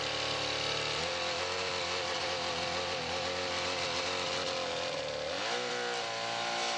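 Jetski engine fitted in an aluminium tinny running loudly under way, its note changing about one and a half seconds in and rising about five and a half seconds in as the revs change.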